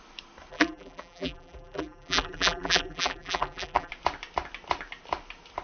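Hands handling kitchen items: a run of irregular light clicks and taps that crowds together about two to three seconds in.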